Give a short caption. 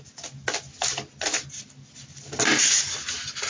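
Tarot cards being shuffled and handled: a run of quick, light papery clicks.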